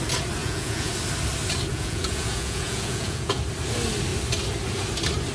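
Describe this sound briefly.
Noodles stir-fried in a hot steel wok: loud sizzling from the oil, with a metal spatula scraping and clacking against the wok.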